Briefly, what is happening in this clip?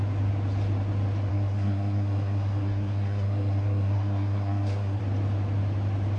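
Steady low hum with a few faint clicks.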